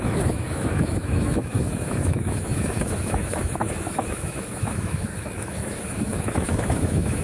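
Wind rushing over the action camera's microphone while a mountain bike rolls fast down a dirt trail: a steady low rumble of tyres on dirt with occasional knocks and rattles from the bike over bumps.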